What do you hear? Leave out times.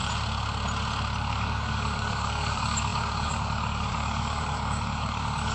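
Farm vehicle engine running steadily with a constant low hum.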